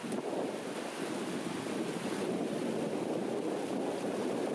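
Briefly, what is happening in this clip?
Fast-flowing, shallow, rocky river rushing steadily around the waders' legs, with wind gusting on the microphone.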